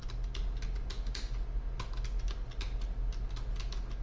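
Typing on a computer keyboard: a quick, uneven run of keystrokes entering a password, over a steady low hum.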